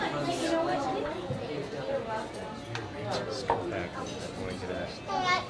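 Indistinct chatter: several voices, adults and children, talking over one another in a busy room, with one sharp click or knock about two-thirds of the way through.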